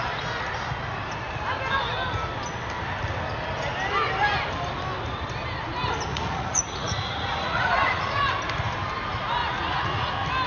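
Indoor volleyball rally: athletic shoes squeaking on the court and the ball being struck, with one sharp hit about six and a half seconds in. Behind it is the steady chatter of a crowded, echoing hall.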